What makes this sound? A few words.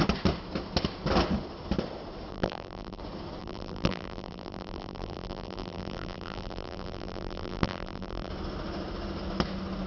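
balloon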